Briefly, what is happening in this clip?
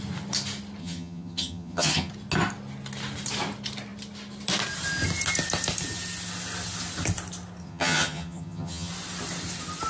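Kitchen prep knocks and clinks.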